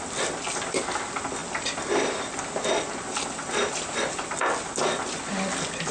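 A metal fork clinking and scraping against a ceramic bowl as mashed tofu and pumpkin are stirred together, in short irregular taps with one sharper clink about three-quarters of the way through.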